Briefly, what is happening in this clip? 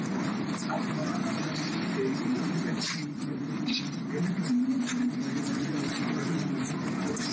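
Classroom hubbub: many students talking at once in low voices, a steady din with no single clear speaker, broken by scattered short clicks and knocks.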